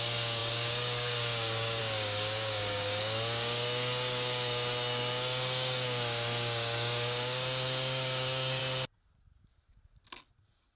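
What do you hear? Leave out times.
Stihl two-stroke chainsaw running at high speed under load, cutting into Douglas fir to hollow out the head of a dugout canoe.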